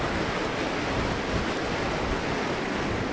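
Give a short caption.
Sea waves washing on the shore in a steady rushing hiss that swells now and then, with wind buffeting the microphone.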